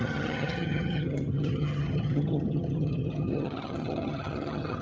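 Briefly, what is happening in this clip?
A vehicle's engine running while driving, its tone drifting slowly in pitch with speed.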